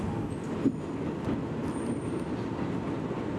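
NYC Subway 1 train (R62A cars) running along elevated track, heard from inside the car: a steady rumble of wheels on rails, with one sharp clack about half a second in.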